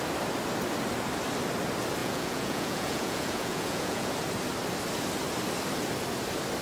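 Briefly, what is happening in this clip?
Steady wind ambience.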